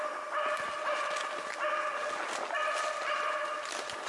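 Hunting laika barking repeatedly at a steady rate, baying a moose it has found. A few sharp cracks near the end, as of twigs snapping underfoot.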